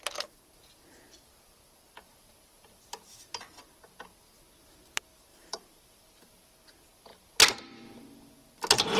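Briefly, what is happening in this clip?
Scattered clicks and knocks.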